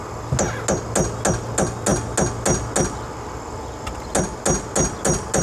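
A hammer lightly tapping a center punch against stainless steel dodger-frame tubing, about four quick metallic strikes half a second in two runs with a short pause between. The punch is making a divot so the drill bit won't wander.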